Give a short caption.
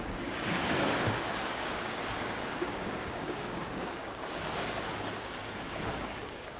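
Ocean surf.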